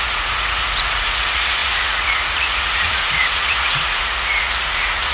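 Steady rushing hiss of flowing water, with a few short, faint bird chirps over it.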